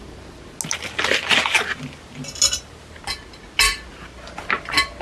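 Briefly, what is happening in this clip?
Kitchen handling sounds: a rustle and a run of sharp clicks and clinks of dishes and utensils.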